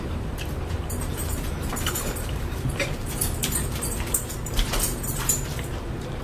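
Close-up chewing of steak: an irregular run of small clicks and smacks, several a second, starting about half a second in.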